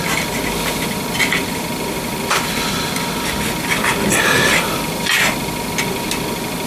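Light handling noise of a small plastic quartz clock movement as clock hands are fitted onto its shaft: a few irregular small clicks and a brief scrape. The loudest click comes a little after five seconds in.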